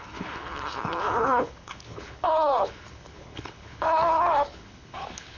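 Newborn puppies, two days old, squealing three times as they nurse. The first cry is long and quavering, the second short and falling, and the third held level.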